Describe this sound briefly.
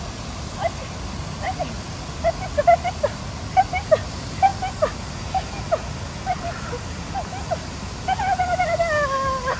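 A small dog yapping in short, high-pitched yips that come irregularly, often in quick clusters of two or three, while it runs the jump course.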